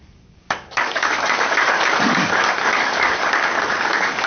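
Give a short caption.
Audience applauding.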